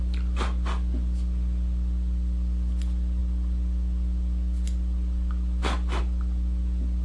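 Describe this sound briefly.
Sharp scissor snips trimming the orange hair body of a bass diver fly into shape, a dozen or so irregular cuts, some in quick pairs, over a steady electrical hum.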